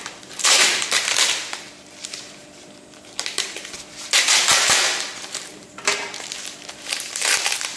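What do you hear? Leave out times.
Bubble wrap and plastic packaging crinkling and rustling in irregular bursts as a parcel is cut open with scissors and unwrapped by hand.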